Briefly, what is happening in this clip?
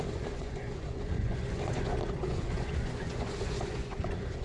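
Wind buffeting a GoPro Hero8's microphone as a gravel bike rolls along, over a steady low rumble and hum from the ride.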